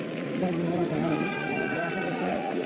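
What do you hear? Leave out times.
Stadium crowd and young players shouting and cheering: many overlapping voices with high-pitched calls, the celebration after a penalty-shootout win.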